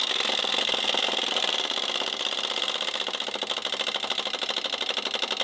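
Wind-up chattering teeth toy clattering: a fast, even run of plastic clicks that starts suddenly and slows slightly toward the end as the spring runs down.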